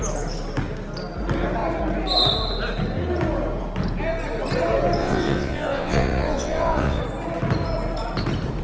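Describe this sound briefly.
A basketball bouncing on a hardwood gym floor during play, as repeated sharp knocks, over players' voices and chatter in a large echoing gym.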